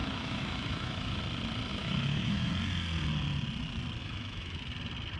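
Tohatsu 3.5 hp outboard motor running under way, pushing a small inflatable boat. It gets louder about one and a half seconds in, then slowly eases off toward the end.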